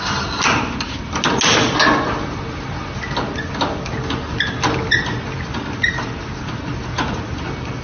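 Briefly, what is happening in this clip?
Hand crank of a manual three-crank hospital bed being turned, raising the back and knee sections: light, irregular clicking from the crank and lift mechanism, with a few louder sharp metal clacks.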